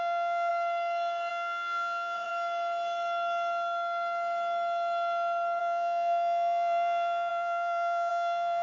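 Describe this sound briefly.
Federal Signal 2001-130 electromechanical rotating siren sounding a steady single-tone alert at full speed during a test. The pitch holds level throughout while the loudness swells and fades a little as the horn turns.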